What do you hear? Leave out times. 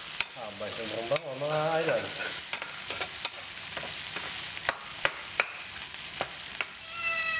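Curried African giant snails with onions and green peppers sizzling in a frying pan, a metal ladle scraping and clacking against the pan as they are stirred.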